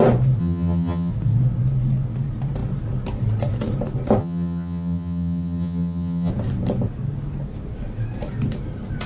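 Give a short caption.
Wooden blocks being handled on a wooden table: scattered knocks, taps and clacks as glued segment stacks are picked up, banded with rubber bands and set down.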